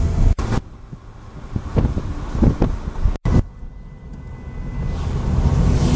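Road and engine noise heard from inside a car crawling in slow traffic: a low rumble that eases off to a quieter stretch in the middle and builds again toward the end. The sound cuts out completely twice for an instant.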